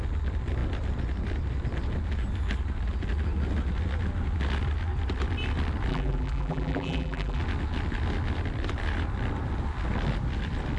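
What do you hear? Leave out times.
Wind buffeting the action camera's microphone on a moving road bike: a steady, heavy low rumble with a rushing hiss over it.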